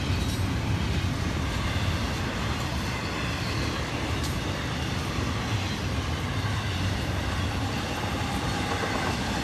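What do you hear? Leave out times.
Intermodal freight train of double-stack container and trailer well cars passing at speed: a steady rumble of steel wheels on rail.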